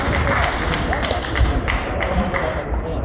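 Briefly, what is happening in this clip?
Echoing sports-hall ambience: a murmur of voices with scattered sharp knocks and thumps.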